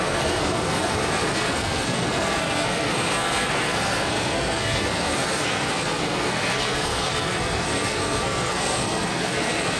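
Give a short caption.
Aircraft turbine engines running steadily: a loud, even rush of noise with a thin, steady high whine.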